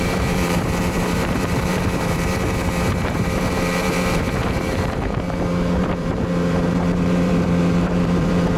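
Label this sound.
outboard motor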